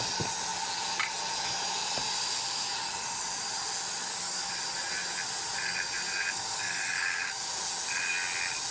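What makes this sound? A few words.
rotary tool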